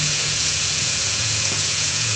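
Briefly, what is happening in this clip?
Food frying in oil in a wok over a gas flame, a steady sizzle.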